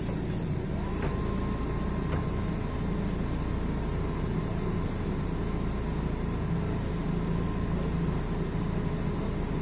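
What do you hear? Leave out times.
Mercedes-Benz OM 457 LA six-cylinder diesel of an O-500MDA articulated bus running steadily.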